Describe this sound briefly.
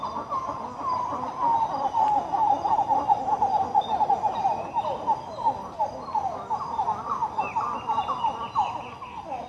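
Rainforest dawn chorus: a dense, unbroken chatter of many short, repeated animal calls.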